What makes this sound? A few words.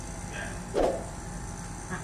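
metal clang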